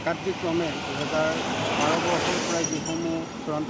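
A man speaking in short phrases, over steady background noise.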